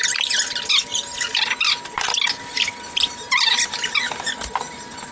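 Gloved hands wiping paint-stripper sludge off a cast-iron vise body with a paper towel: quick, irregular squeaks and rustles of plastic glove, towel and sheeting, with a couple of sharp clicks.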